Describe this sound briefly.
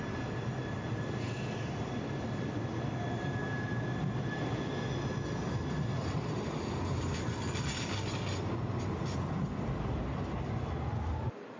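Tram running past at close range: a steady, loud rumble of steel wheels on the rails.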